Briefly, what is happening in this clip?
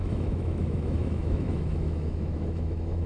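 Motorcycle engine running at a steady cruise, heard from the riding bike, with wind and wet-road tyre hiss.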